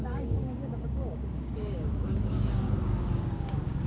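Low, steady rumble of road traffic under scattered men's voices talking, the rumble swelling in the middle.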